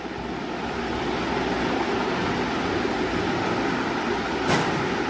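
Steady rushing background noise that swells slightly at first, with one brief faint knock about three-quarters of the way through.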